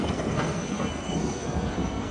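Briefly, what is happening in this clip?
Siemens Combino low-floor tram passing close by, its wheels rumbling over the rails with a few sharp clicks and a faint high-pitched wheel squeal.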